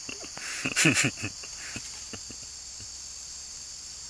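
A steady high-pitched insect chorus of crickets or cicadas, with a short, louder voice-like call about a second in and a few faint clicks after it.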